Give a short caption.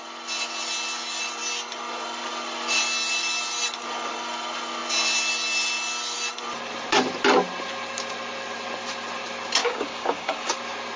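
Jointer running with a steady hum while white oak boards are fed across its cutterhead.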